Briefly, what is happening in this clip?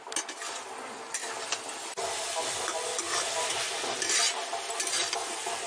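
A metal spatula stirs and scrapes drumstick pieces and masala around an iron kadhai while the masala sizzles as it fries.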